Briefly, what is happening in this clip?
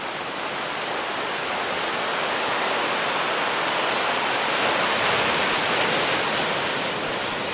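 Ocean surf washing and breaking against lava rocks, a steady rush that swells and eases.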